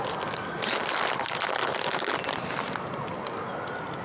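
Crinkling and rustling of a plastic bag of chocolate sweets being handled. It is a dense burst of crackles lasting about two seconds, starting about a second in.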